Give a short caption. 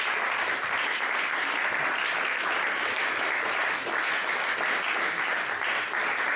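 Concert audience applauding.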